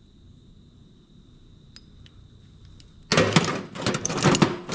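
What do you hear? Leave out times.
Steel jaw-type gear pullers clanking and rattling against each other and the drawer as they are handled and lifted out of a tool-chest drawer.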